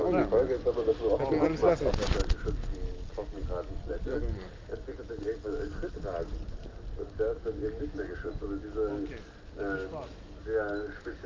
Sendung Radio FSK/Aporee in der Großen Bergstraße. Polizei erscheint und erkundigt sich. Teil 1. - 1.11.2009. 16h
Hamburg, Germany, 1 November